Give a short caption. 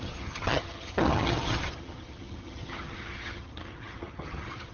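Battered trotters sizzling as they deep-fry in hot oil in an aluminium pot, a steady hiss with small crackles.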